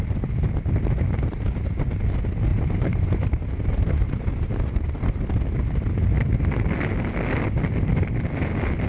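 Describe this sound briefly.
Heavy wind noise on a skydiver's helmet-camera microphone in freefall, a steady rushing low rumble.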